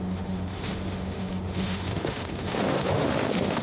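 Plastic bag crinkling and rustling right against the microphone, growing louder about halfway through, over a steady low hum from the Kawasaki C151 train.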